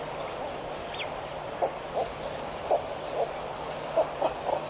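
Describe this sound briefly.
Birds calling: scattered short clucking calls over a steady hiss.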